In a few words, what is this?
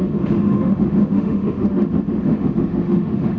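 steam locomotive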